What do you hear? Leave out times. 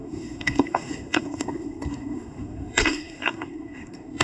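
Mattock-like digging tool striking stony ground, about a dozen sharp irregular chops and knocks as the blade bites into soil and hits stones.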